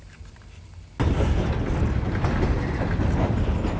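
Freight train of hopper cars moving along the track: a steady low rumble with scattered knocks from the cars, starting suddenly about a second in after a faint low hum.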